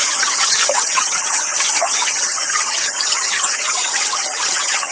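Steady outdoor background hiss, water-like, with a few faint small ticks and chirps.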